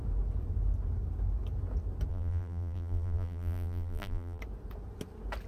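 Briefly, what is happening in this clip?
Steady low road rumble inside a moving car, over which a colony of Korean native honeybees in a box on the front seat makes a rushing sound like waves or running water, with scattered light clicks.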